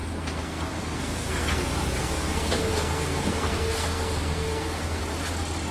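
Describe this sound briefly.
Hitachi 48U mini excavator's diesel engine running steadily under load as the arm and bucket dig, with scattered short knocks and clanks.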